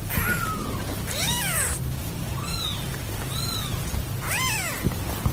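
A cat meowing faintly: five short meows about a second apart, each rising then falling in pitch.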